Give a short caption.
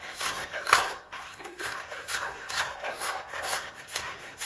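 Chef's knife cutting a peeled onion on a bamboo cutting board, the blade knocking on the wood with each stroke.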